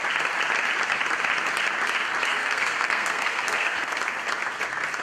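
Audience applauding, dense steady clapping from a seated crowd.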